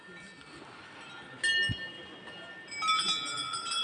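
Metal bells struck and ringing: one strike about one and a half seconds in, then several more from about three seconds in, their tones overlapping and ringing on. A low thump comes just after the first strike.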